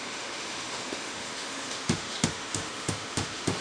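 Light hammer taps on a thin metal strip, knocking a steel lamination (plate) out of a transformer core: about six quick sharp taps in the second half, over a steady hiss.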